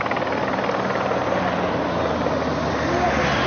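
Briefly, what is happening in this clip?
Helicopter overhead.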